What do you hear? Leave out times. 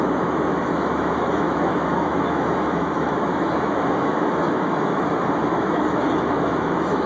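Steady cabin noise of an airliner in flight: the constant rush of engines and airflow.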